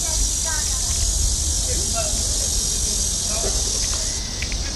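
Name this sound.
cicadas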